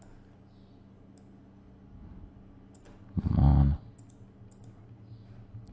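Computer mouse clicks, a handful scattered through, over a faint steady hum. About three seconds in comes a single louder, rougher noise lasting about half a second.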